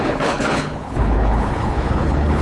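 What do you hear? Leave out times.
Hands working hotteok dough on a flour-dusted wooden board: dough rubbed and pressed against the wood.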